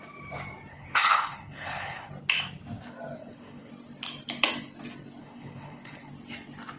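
A spoon clinking and scraping against tableware, with a handful of sharp clicks, as sambal roa is served.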